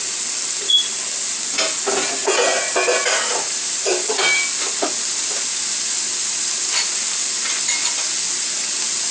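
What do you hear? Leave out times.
Diced onion, carrot and jalapeño sizzling steadily in oil in a nonstick frying pan.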